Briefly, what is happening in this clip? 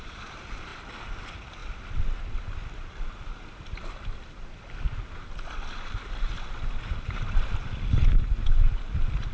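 Small sea waves washing and splashing over shore rocks.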